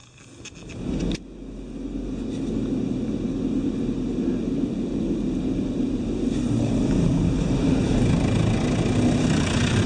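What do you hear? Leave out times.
Laserwash G5 touchless car wash spraying water over the car, heard from inside the cabin. A few faint clicks come first.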